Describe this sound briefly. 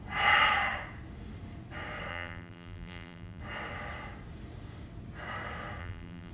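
A man breathing hard through his mouth under exertion during a weighted dead bug core exercise.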